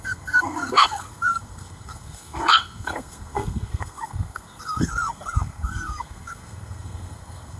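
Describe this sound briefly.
Yorkshire terrier puppies whimpering, starting with a quick run of short high whines.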